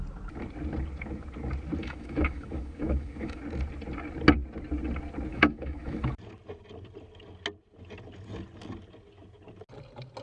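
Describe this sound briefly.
Water sloshing against the plastic hull of a sit-on-top fishing kayak on choppy sea, over a low rumble and with many sharp knocks.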